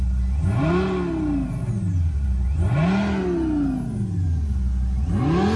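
Revving car-engine sound heard inside a Renault Clio 4 standing still: the pitch climbs and falls back three times, about every two and a half seconds.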